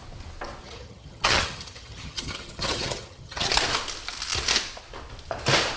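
Footsteps crunching and scuffing over a debris-strewn floor, an irregular series of steps.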